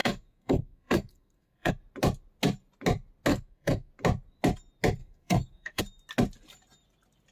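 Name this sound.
hammer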